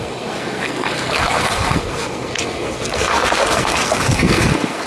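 A large hooked Arctic char thrashing and splashing in shallow water at the shore. The splashes come thicker from about three seconds in, with wind noise on the microphone.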